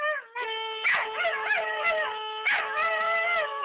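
A pet dog howling in several wavering phrases, its pitch sliding up and down. Under the howls is a steady held note that starts about half a second in.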